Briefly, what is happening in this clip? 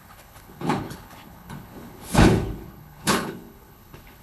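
Pickup truck camper shell and tailgate being handled and fitted: a string of about six loud knocks and thumps.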